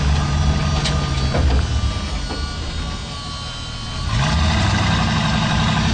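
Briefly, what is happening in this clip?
Heavy semi truck's engine while driving.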